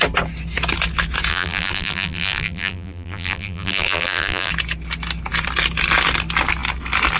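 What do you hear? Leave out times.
Plastic food packaging being handled and opened, crinkling and rustling with many short clicks and ticks.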